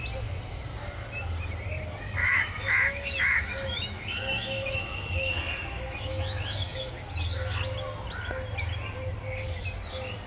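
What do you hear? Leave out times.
Birds calling.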